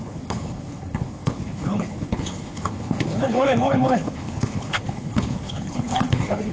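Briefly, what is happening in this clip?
Basketball dribbled on an outdoor concrete court.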